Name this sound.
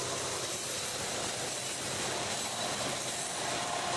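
freight train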